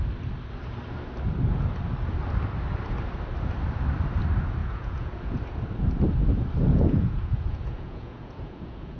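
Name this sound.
wind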